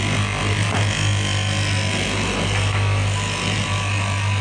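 Electric straight-knife fabric cutting machine running with a steady buzz as its vertical blade cuts through a stacked lay of fabric layers, with a couple of light clicks about a half and two and a half seconds in.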